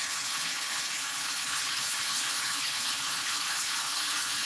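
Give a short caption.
Ford 302 V8 crate engine running steadily with no load during its camshaft break-in run, a short while after a cold start.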